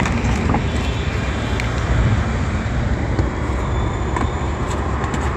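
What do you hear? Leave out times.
Steady road traffic noise, with a few sharp clicks and knocks from the phone being handled.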